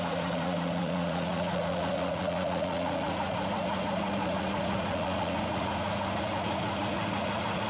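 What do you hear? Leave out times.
Autogyro engine and pusher propeller running at steady raised revs while the prerotator spins up the rotor blades.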